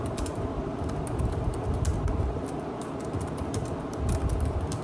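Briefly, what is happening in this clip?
Typing on a computer keyboard: quick, irregular keystrokes over a steady low background noise.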